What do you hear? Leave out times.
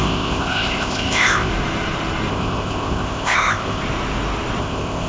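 Four short, harsh bird calls, caws, over a steady low rumble of street and wind noise.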